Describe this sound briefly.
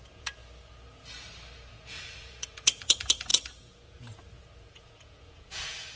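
Hammer striking a chisel to work the old oil pressure switch loose: scattered sharp metallic taps.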